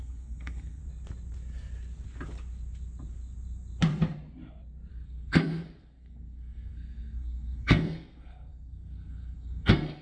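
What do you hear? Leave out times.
Steel being hammered to break a rust-seized PTO shaft free.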